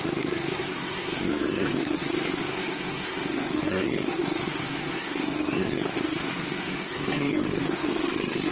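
Domestic cat purring, faint and even, swelling and fading with each breath about every two seconds.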